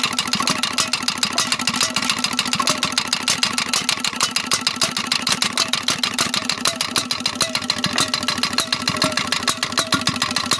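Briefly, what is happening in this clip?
Sunshine 7 hp portable single-cylinder stationary engine running steadily.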